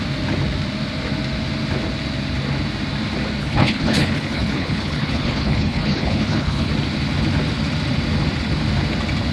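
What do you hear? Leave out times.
A vehicle driving on a wet road: steady engine hum and tyre noise.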